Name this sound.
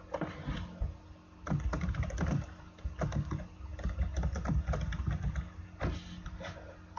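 clicks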